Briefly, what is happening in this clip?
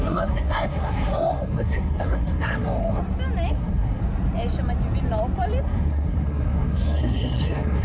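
Steady low rumble of road and engine noise inside the cabin of a moving car at highway speed.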